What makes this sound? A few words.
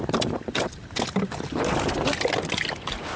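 canoe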